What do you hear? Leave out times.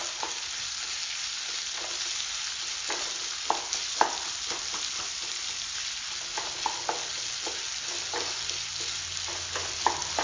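Onions frying in hot oil in a pan with a steady sizzle, stirred with a spoon that clicks and scrapes against the pan many times. The onions are being sautéed with a little salt so they soften quickly.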